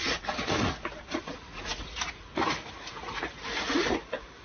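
Cardboard parcel box being torn open and handled: rustling and scraping of cardboard with a few sharp snaps, the loudest about a second in.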